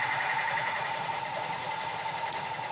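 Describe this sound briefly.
Electric heat gun running steadily, its fan motor giving a constant whine with a fine flutter, heating the heat-shrink tubing on the shift cable.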